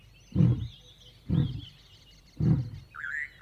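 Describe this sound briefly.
A large animal roaring.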